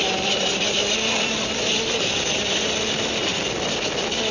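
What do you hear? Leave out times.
Go-kart engine running hard on track.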